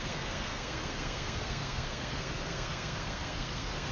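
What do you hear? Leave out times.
Steady rush of a fast-flowing rocky creek.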